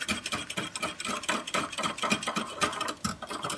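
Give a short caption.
Hand whisk beaten fast in a ceramic mug of hot milk and instant coffee, its wires rattling and scraping against the mug in a rapid, even clatter as the milk is frothed into foam.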